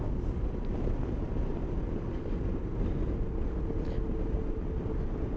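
Motorcycle riding at road speed: steady engine drone mixed with heavy wind rush on the microphone, with a faint steady engine note coming through about halfway.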